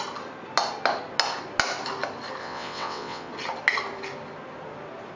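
Metal spoon stirring dry flour and baking powder in a ceramic bowl, knocking and scraping against the bowl's sides in a run of sharp clinks, most of them in the first two seconds and one more about four seconds in.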